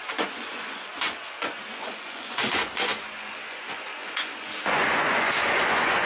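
Wardrobe doors and panels being handled: several sharp knocks and clicks, with a quick cluster near the middle. About five seconds in, a steady rushing noise starts abruptly.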